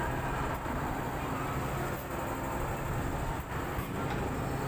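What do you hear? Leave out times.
Amusement swing ride in motion: a steady loud rumble of ride machinery and rushing air.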